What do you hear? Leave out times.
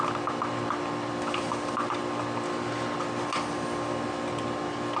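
Scattered small metallic clicks and taps of saw parts and tools being handled on a workbench, over a steady background hum.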